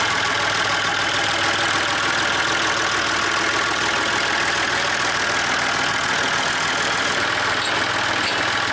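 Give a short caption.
Massey Ferguson 135 tractor engine running steadily at idle, with small shifts in its note as the tractor is moved.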